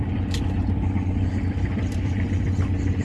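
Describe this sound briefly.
A boat's 200 hp outboard motor running at a steady idle, a constant low hum under a wash of water and wind noise.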